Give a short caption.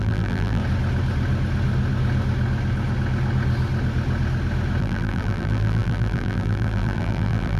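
Motorboat engine running steadily at low speed, a constant low drone with water and hull noise over it.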